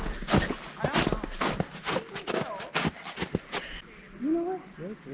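Footsteps on snow at a walking pace, about two or three steps a second, stopping about four seconds in, after which a faint voice is heard.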